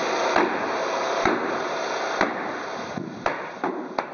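Hammer blows on a plywood subfloor, one about every second, sharp and ringing, over a steady hiss. The blows grow fainter near the end as the sound fades out.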